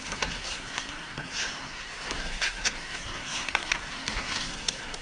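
Racing eight rowed at race pace, about 30 strokes a minute: water rushing along the hull and oar blades, with sharp clicks and knocks from the oars in the oarlocks as the strokes come through.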